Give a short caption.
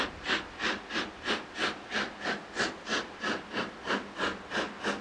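Midland 4F 0-6-0 steam locomotive 43924 working under steam, its exhaust beating in a steady, even rhythm with steam hiss. The beats grow louder and sharper as the engine approaches.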